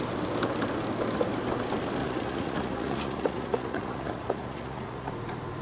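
A 1/8-scale ridable train rolling along its track: a steady low engine hum under a run of irregular clicks and knocks from the wheels and couplings, with a cluster of sharper knocks in the middle.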